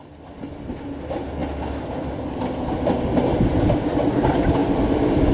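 JR Shikoku 121 series electric multiple unit approaching a station: a low rumble of wheels on rail with occasional clicks over rail joints. It fades in at the start and grows steadily louder as the train nears.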